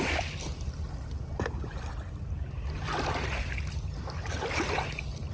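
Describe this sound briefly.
Gentle surf of a calm sea.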